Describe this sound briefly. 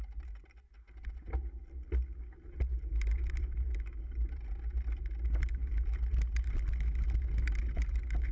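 Low rumble of a cyclocross bike riding over a bumpy dirt trail, picked up by a handlebar-mounted camera, with scattered rattles and clicks from the bike.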